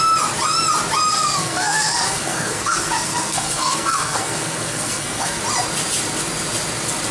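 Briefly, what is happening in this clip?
Young Labrador puppy whimpering.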